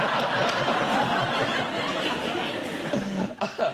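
Studio audience laughing together, a dense steady wash of laughter that eases off slightly near the end.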